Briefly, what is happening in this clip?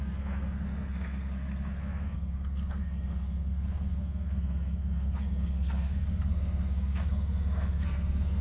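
Lifted Jeep Wrangler TJ crawling at walking pace.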